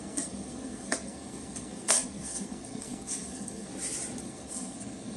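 Short plastic clicks and taps from a cordless handheld vacuum's clear dust container being handled and fitted back on, about seven in all, the sharpest about two seconds in. The vacuum motor is not running.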